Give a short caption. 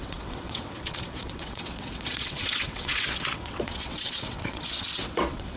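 A tangled bundle of beaded necklaces and metal chain being pulled apart by hand.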